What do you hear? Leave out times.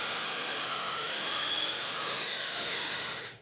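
Festool Kapex KS 60 sliding miter saw running and cutting down through a 72 mm thick ash blank, deeper than its rated 60 mm cut.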